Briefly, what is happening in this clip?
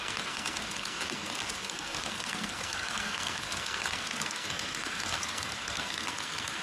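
HO scale model trains, an E5 series Shinkansen and a container freight train, running on KATO Unitrack past the microphone: a dense, fast clicking rattle of metal wheels on the track joints with a low motor hum underneath.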